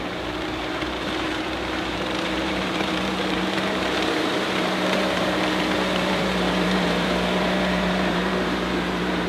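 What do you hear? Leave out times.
Evinrude E-Tech 75 hp direct-injection two-stroke outboard driving a small fishing boat at speed.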